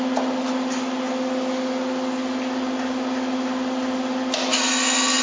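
Everlast Power i-MIG 160 welder running with a steady hum. About four seconds in there is a click, then a louder, higher whir as the wire feed motor drives the wire through the drive rolls toward the gun.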